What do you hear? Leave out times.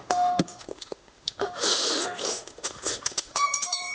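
Close-miked eating sounds of a spicy braised rooster head being gnawed: wet sucking, smacking and chewing with small crunches, and several louder slurps spread through.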